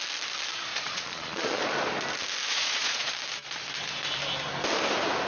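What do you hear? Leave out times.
Aerial fireworks shells bursting, with dense crackling and popping throughout.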